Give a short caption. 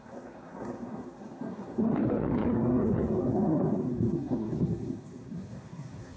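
Close thunder.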